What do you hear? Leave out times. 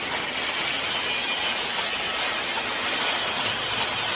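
Vegetable processing-line machinery running.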